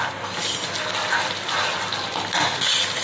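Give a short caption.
Wooden spatula stirring roasted semolina (rava) into boiling water in a nonstick kadai. It scrapes against the pan in irregular strokes, a few of them louder, over a wet sizzling as the mixture thickens.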